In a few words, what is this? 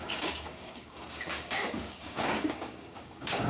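handling noise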